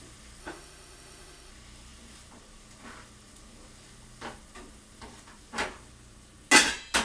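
Collard greens being stirred in a frying pan: a utensil scraping and knocking against the pan now and then over a faint sizzle, with a burst of much louder clatters near the end.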